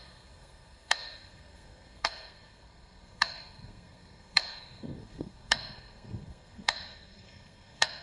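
Metronome ticking slowly and evenly, about one sharp click a second, eight times: the beat that marks a minute of silence. A brief low rumble comes between the fifth and seventh clicks.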